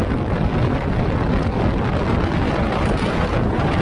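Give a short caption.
Steady wind and road noise from a motorcycle underway, with the wind rushing over the microphone and the engine blended into it.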